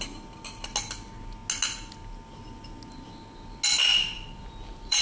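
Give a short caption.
Kitchenware clinking against a white bowl as ground pistachio powder is put into it: a few light taps.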